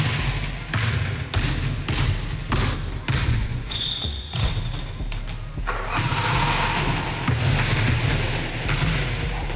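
Basketball bouncing, a series of thuds at uneven spacing, with a brief high squeak about three and a half seconds in.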